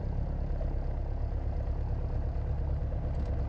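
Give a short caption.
Piper Archer II's four-cylinder Lycoming engine running steadily at low taxi power, heard inside the cabin, with a few faint clicks.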